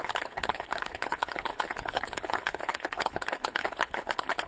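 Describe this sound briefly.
Crowd applauding, many hands clapping densely and steadily after starting abruptly.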